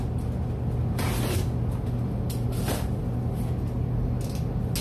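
A cardboard shipping box being opened by hand: several short bursts of tearing and scraping from packing tape and cardboard, the longest about a second in, over a steady low hum.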